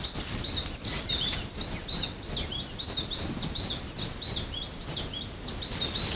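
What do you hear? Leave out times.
A small songbird singing long runs of rapid, high chirps in two long spells, with brief rustling close to the microphone as a roe deer moves through the tall grass.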